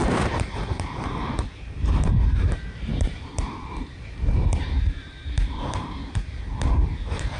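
Irregular light clicks, sometimes two or three a second, with soft rustling and a few low thumps.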